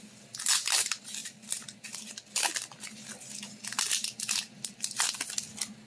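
Foil wrapper of a Pokémon card booster pack crinkling and tearing open, in a string of short, sharp crackles. The loudest come about half a second in.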